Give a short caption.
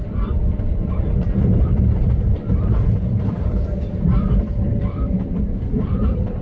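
Passenger train running between stations, heard from on board: a steady low rumble of the wheels and running gear with a faint steady whine above it.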